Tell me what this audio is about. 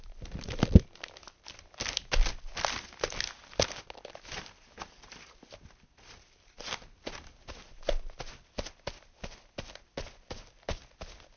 run grass
Running through dry grass and leaves